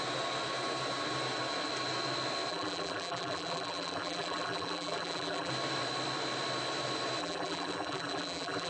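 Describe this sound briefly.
Scott stainless-steel ribbon/paddle mixer running empty on a variable speed drive: a steady mechanical running noise from the motor and turning shaft, with a high steady whine.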